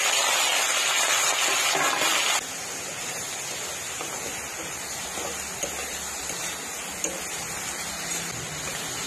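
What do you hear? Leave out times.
Sliced onions and green chillies frying in hot oil in a steel karai.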